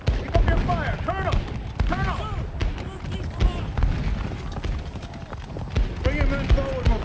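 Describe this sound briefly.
Battle gunfire from massed Civil War rifle-muskets.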